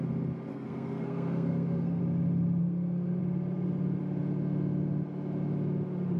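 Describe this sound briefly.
A 2004 Duramax LLY 6.6-litre turbodiesel V8 with a 5-inch exhaust, running hard under acceleration, heard from inside the cab with a faint turbo whistle.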